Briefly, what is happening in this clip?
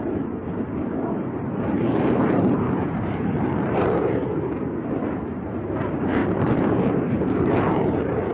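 A missile launched from a submerged submarine climbs away with the rumbling roar of its rocket motor. The roar swells and fades several times.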